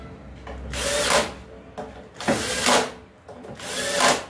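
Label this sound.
drill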